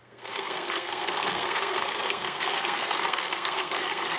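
Hand-cranked drum carder turning: a steady mechanical whirr of the spinning drum and its carding-cloth teeth as it draws blue and purple fibre in from the feed tray. It starts about half a second in, after a small click.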